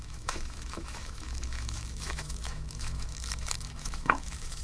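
Clear plastic wrapping crinkling and crackling in irregular snaps as hands peel it off a wood-handled carving knife.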